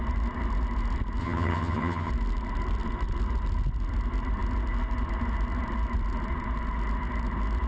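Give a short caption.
Heavy wind rushing over the camera microphone while descending at speed on a wet road, with tyre hiss on the wet surface.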